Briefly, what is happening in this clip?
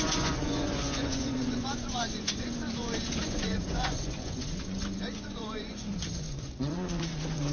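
Rally car engine heard from inside the cabin, revving hard and changing gear: its pitch climbs and drops sharply again and again through the gears. Gravel clatters against the car's underside.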